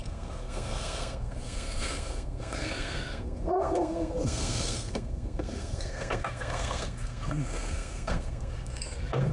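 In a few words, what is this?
aluminum ladder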